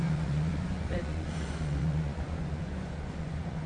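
Isuzu Elf tow truck's diesel engine idling with a steady low drone.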